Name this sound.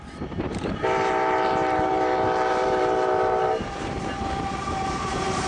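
train horn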